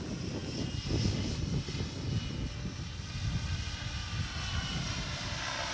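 Radio-controlled model helicopter in flight, its motor and rotors giving a steady high whine of several tones over an unsteady low rumble.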